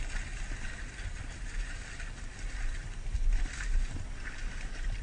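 A hooked salmon splashing and thrashing at the water's surface, in a few short bursts, over a steady low rumble of wind on the microphone.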